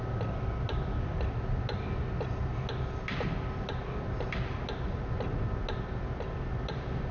Poznam, Mateckiego str, apartment building, underground parking lot - automatic door mechanism
ticking of a automatic door opener. the cracking comes from the planks of the door that had been in the sun and were cooling down.